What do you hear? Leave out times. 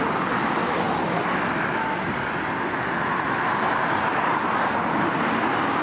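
Steady road traffic noise from passing cars on a city street.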